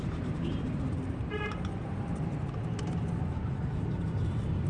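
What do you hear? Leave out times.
Steady low rumble of a running vehicle.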